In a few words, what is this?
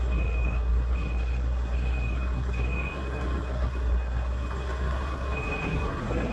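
snowmobile engine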